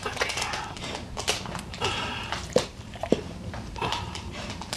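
Cloth towels rustling as they are handled, with scattered soft clicks and knocks.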